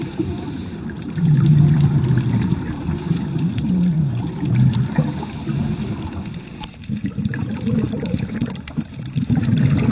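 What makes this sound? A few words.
scuba bubbles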